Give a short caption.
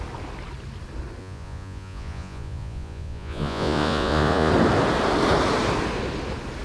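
Surf breaking and washing up the beach.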